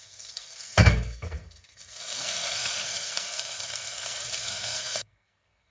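Hot oil tempering of fried cumin, garlic and chilies sizzling on boiled, strained dal. There is a loud knock about a second in, then a steady sizzle that cuts off suddenly after about five seconds.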